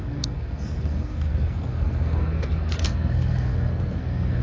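Low, steady diesel rumble of a distant locomotive, with a few faint sharp clicks.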